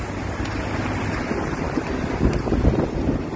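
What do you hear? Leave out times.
Wind buffeting the microphone, a steady low rumble, over road traffic noise from a car at a junction.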